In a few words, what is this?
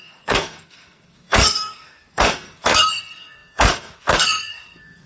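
pistol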